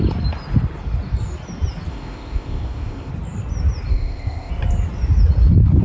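Small birds chirping with short, falling calls, over a low rumble of wind on the microphone that swells about five and a half seconds in.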